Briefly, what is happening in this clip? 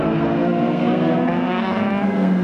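Focus midget race cars, their Ford Focus four-cylinder engines running hard around an oval, with several heard at once.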